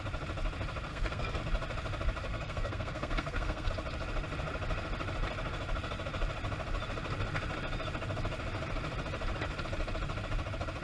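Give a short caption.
Running noise of Green Goddess, a 15-inch-gauge steam Pacific locomotive, heard from inside its cab while under way. A steady rumble is broken by many small knocks.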